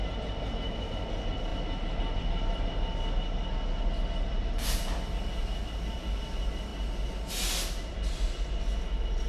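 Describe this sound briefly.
Class 66 diesel locomotive's two-stroke EMD engine running as it hauls a container freight train slowly past, over a continuous low rumble of rolling wheels and a steady high squeal from the wheels on the rails.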